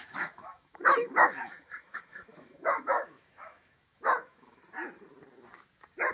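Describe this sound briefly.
Shih Tzu barking in short, irregular bursts.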